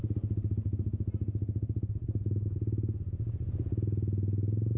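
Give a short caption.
Yamaha MT-15's single-cylinder engine running through an aftermarket Akrapovic exhaust, heard from the rider's seat while under way.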